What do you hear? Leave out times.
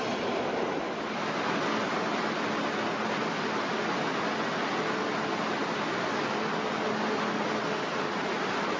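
R42 subway cars hauling a garbage work train, running out of the station with a steady rumble of wheels on rail and a low hum.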